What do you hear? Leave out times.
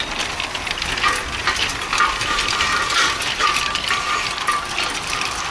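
Steel-wheeled horse-drawn riding cultivator pulled by a team of Percheron draft horses, its iron frame and harness chains clanking and rattling in a continuous run of metallic clicks and knocks as it works through the corn rows.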